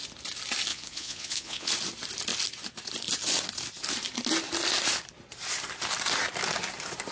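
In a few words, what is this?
spray paint can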